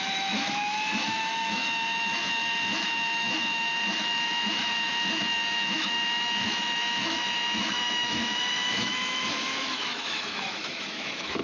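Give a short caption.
Electric drain snake machine running, its motor whining steadily with a rhythmic knocking from the spinning cable as it works through the clogged kitchen sink drain line.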